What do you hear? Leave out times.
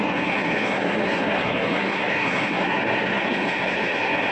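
Freight cars of a Union Pacific mixed freight train rolling past close by: a loud, steady noise of steel wheels running on the rails.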